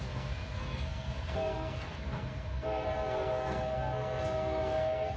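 Freight train cars rolling past with a steady low rumble, while a locomotive horn sounds: a long blast ending just after the start, a short blast about one and a half seconds in, and a long blast of about three seconds from about two and a half seconds in. This long-short-long run is the close of a grade-crossing horn signal.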